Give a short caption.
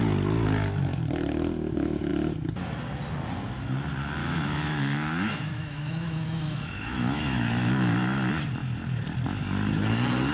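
Enduro dirt bike engines revving hard and accelerating, their pitch rising and falling with throttle and gear changes as one bike after another rides past.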